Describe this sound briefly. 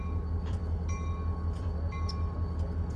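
Union Pacific diesel locomotive moving slowly.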